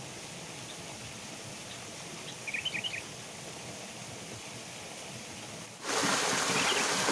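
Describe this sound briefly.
Steady rush of a small waterfall and stream.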